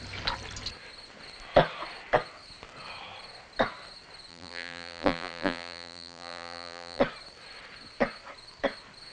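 Crickets chirring steadily in the background, with a few short, sharp knocks or taps scattered through.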